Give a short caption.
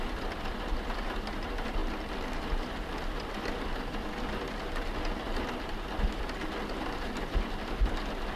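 Steady pouring rain, an even hiss of drops.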